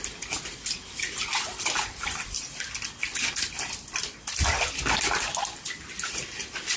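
Water in a small plastic dog paddling pool splashing and lapping in small irregular splashes and drips as a Jack Russell terrier paws at the rim and reaches for a floating ball, with a louder stir about four and a half seconds in.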